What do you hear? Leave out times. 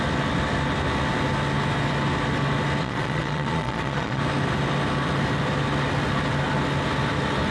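A compressor running steadily: a constant machine hum with several unchanging tones held above it.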